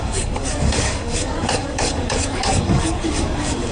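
A blade scraping the scales off a bighead carp: a string of short, sharp scraping strokes, irregularly spaced and several a second at times.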